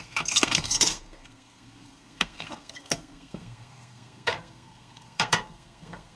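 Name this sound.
electric drill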